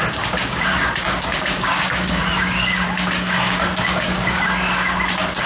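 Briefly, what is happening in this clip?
Dense, irregular clicking and clattering over a steady low hum, from a small five-bar linkage robot mechanism moving continuously.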